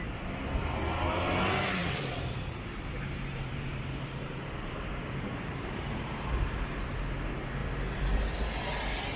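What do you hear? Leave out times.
City street traffic.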